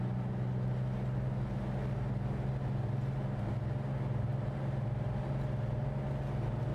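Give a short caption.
The air-cooled flat-six of a 1965 Corvair 500 with dual exhaust, running steadily as the car drives.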